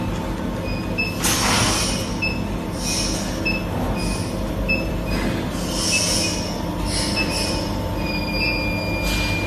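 Induction heating machine running under load, heating a part in its copper coil: a steady tone with a high-pitched whine that sounds in short spurts and holds longer near the end.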